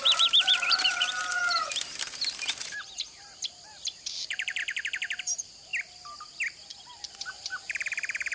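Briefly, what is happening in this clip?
Songbirds chirping, with fast chattering trills and high falling notes, and a rooster crowing several times.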